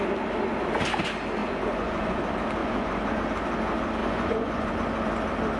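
A freight train's loaded timber wagons and covered wagons rolling away over points, a steady rumble and clatter of wheels on rail with a low hum, and a few brief faint squeaks in the second half.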